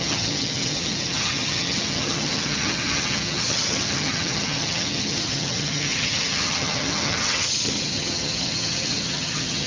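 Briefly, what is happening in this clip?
CNC laser cutter cutting sheet metal: a steady loud hiss of the assist-gas jet and machine running.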